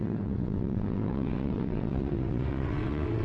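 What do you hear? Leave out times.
A vintage car's engine at full throttle as it launches down a drag strip, revs held high.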